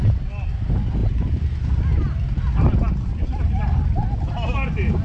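Wind buffeting the microphone, a continuous low rumble, with scattered chatter of people walking close by.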